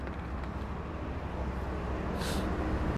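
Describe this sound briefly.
Steady outdoor background rumble and hiss, with no clear single source.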